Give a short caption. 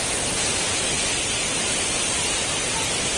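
Waterfall roaring: a loud, steady rush of falling water.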